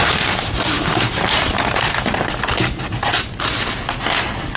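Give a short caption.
A D2 steel knife blade (Eafengrow EF7 flipper) slicing through a loose sheet of newspaper held in the hand, with the paper rustling and crinkling between strokes. There are several longer hissing cuts.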